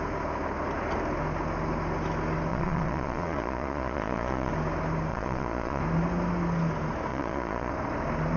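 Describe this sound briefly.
Diesel engine of a Komatsu D31P crawler bulldozer running steadily.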